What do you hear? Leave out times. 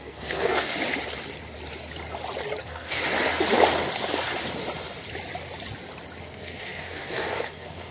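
Small sea waves washing in and out over a pebble beach.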